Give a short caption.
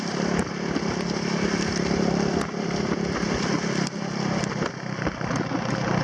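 Quad bike engine running steadily while towing sleds, over a constant rushing scrape of sled runners sliding on snow, with scattered clicks.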